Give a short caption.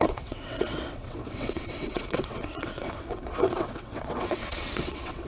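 Cardboard brake-pad box and its paper insert handled, rustling and crinkling.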